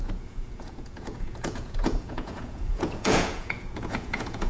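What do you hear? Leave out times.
Scattered small clicks and knocks of a hand screwdriver driving a short screw into a car's plastic interior door card.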